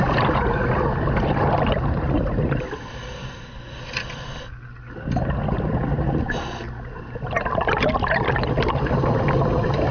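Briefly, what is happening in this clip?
Scuba diver breathing through a regulator underwater.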